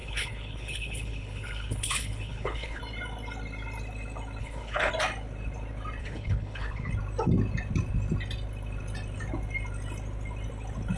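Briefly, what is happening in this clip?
JCB 3DX backhoe loader's diesel engine running steadily as the backhoe digs soil, with a few sharp metallic knocks and clinks from the bucket and arm.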